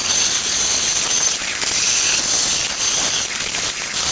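Bandsaw running with its blade cutting a 1/4-inch bar of 80CrV2 knife steel: a steady high hiss and whine that swells and eases as the steel is pushed into the blade.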